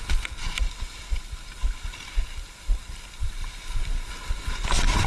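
Wind buffeting an action camera's microphone, a low gusty rumble. Two sharp, ringing clicks come about half a second in, a third of a second apart, and there is a louder rush of noise near the end.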